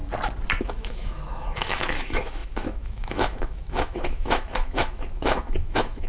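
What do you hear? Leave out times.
Close-miked crunching and chewing of a whole raw cucumber, a steady run of crisp, wet bites and mouth sounds.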